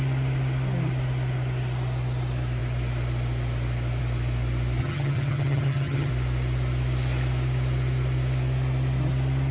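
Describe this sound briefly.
Car engine and road noise heard from inside the cabin while driving.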